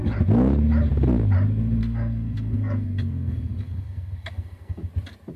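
2000 Honda CR-V's B20Z 2.0-litre four-cylinder engine falling in pitch from about 2,000 rpm, then running low and unevenly with scattered misfire pops. It fades out and stalls near the end.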